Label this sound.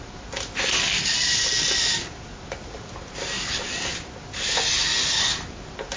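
toy car motor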